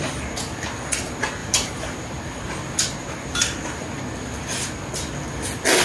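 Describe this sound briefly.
Close-up eating sounds of a man eating bibimbap.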